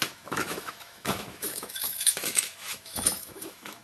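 Paper greeting cards and a plastic gift bag being handled: scattered rustling, crinkling and light clicks, with a brief crinkly stretch in the middle.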